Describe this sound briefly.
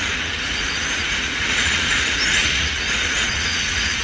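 Motorcycle riding along a paved road: steady rushing wind and road noise.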